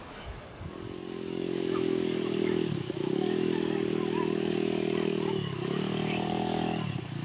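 Quad bike (ATV) engine running at steady revs, dropping sharply in pitch three times as the throttle is eased off and then picking straight back up.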